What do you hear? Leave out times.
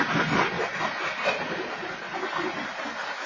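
Freight train's open-top hopper cars rolling past a grade crossing.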